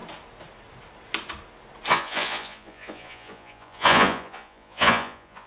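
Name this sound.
ratchet wrench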